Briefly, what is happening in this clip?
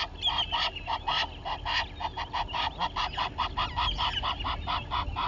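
Helmeted guineafowl calling: a long run of rapid, harsh cackling notes that keeps up with only a couple of short lulls.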